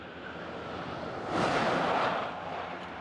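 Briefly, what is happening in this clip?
Airbus A400M Atlas's four TP400-D6 turboprop engines running with propellers turning while lined up on the runway before the takeoff roll.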